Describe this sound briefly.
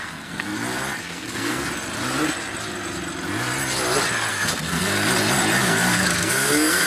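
A quad ATV's engine revving up and down over and over as it is ridden around, its pitch rising and falling with the throttle.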